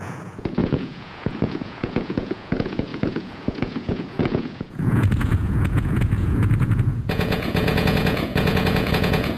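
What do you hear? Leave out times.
Airsoft rifles firing on full auto in repeated short bursts with brief pauses between them.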